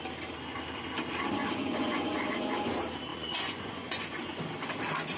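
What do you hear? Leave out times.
Electric rebar bending machine running, its disc turning as ribbed steel bar is bent into stirrups.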